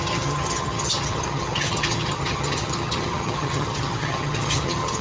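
Steady low hum and faint water noise from a reef aquarium's running equipment, with a few faint small clicks scattered through.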